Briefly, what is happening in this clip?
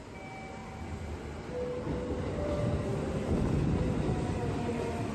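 A JR Central 315 series electric train pulls into the platform.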